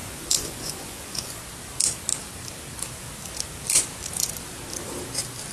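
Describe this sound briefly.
Irregular sharp little clicks and ticks of thin steel Metal Earth model parts being handled and fitted together by hand.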